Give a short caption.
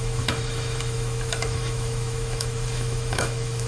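Small clicks and taps of a plastic spudger against an iPhone 4S's internals as the battery connector is pried up.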